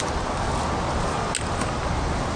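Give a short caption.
Hand bolt cutters snapping through the steel wire basket around a tree's root ball: a few sharp metallic snaps.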